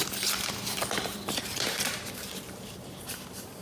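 Paper slips rustling and crinkling as a hand rummages in a cap and pulls one out, with a couple of sharp crackles in the first two seconds.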